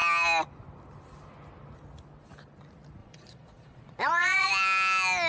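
Domestic cat giving a long, drawn-out meow held at a steady pitch that stops under half a second in. After a pause of about three and a half seconds, a second long meow starts near the end.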